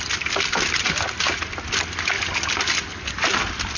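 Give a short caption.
A heap of freshly netted prawns being sorted by hand on a cast net: wet rustling, with irregular crackling clicks throughout.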